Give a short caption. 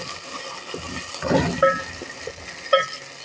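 Carrots, onion and tomato paste sizzling in oil in a metal pot while a spatula stirs them. The spatula knocks against the pot several times with short ringing clinks.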